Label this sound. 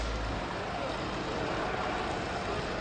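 siren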